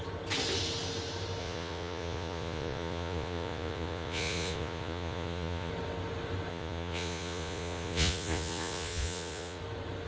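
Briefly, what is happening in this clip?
Restroom of a moving Metro-North M7 electric railcar: the train's steady running hum and rumble.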